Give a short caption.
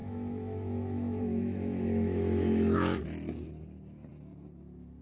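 Road traffic on the overpass.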